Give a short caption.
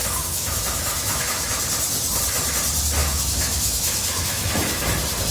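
Hand rubbing soft pastel into paper, a faint continuous brushing with short strokes.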